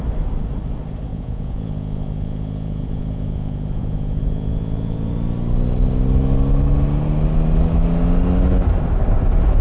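Yamaha Tracer 9 GT's three-cylinder engine pulling under throttle, its note rising steadily for several seconds and then easing off near the end, over a low wind rumble.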